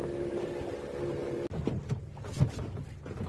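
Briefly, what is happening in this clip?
Small wooden fishing boat's engine running under way, with wind on the microphone.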